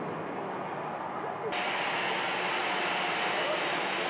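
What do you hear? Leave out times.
Steady rushing airport noise with faint voices in the background.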